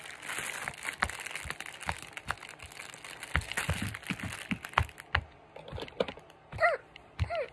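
Bubbles of a silicone pop-it fidget toy being pushed in one after another with a finger: an irregular string of short, soft pops. Near the end come two brief vocal sounds from the child that fall in pitch.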